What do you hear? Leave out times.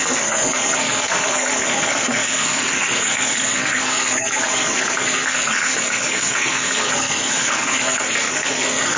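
Battered porgy deep-frying in a skillet of hot oil: steady sizzling with fine crackles, over a low steady hum.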